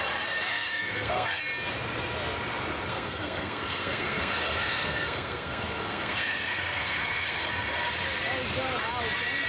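Coal hopper cars of a freight train rolling past, with a constant rumble of wheels on rail and a steady, high-pitched metallic squeal from the wheels.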